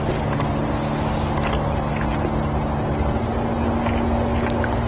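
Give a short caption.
Steady low motor hum, like an engine idling.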